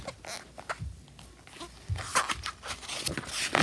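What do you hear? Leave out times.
Paper pages of a book rustling and flapping as they are flipped by hand, with handling noise from the book.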